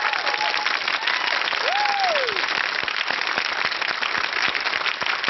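Studio audience applauding after a live electric cello performance, with one rising-and-falling whoop from the crowd about one and a half seconds in.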